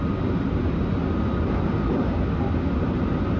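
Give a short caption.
Running sound of a JR West 223 series electric train, heard in the driver's cab of the lead motor car fitted with Toshiba IGBT VVVF traction equipment: steady wheel, rail and motor noise with a few even hums.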